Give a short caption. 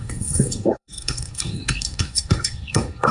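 Repeated sharp, clinking taps of a hand-held stone muller striking a flat grinding stone (sil-batta), crushing garlic for a chutney.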